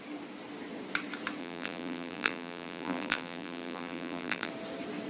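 About seven sharp, scattered clicks and taps of small parts being handled while a pump air rifle is taken apart, over a faint steady hum.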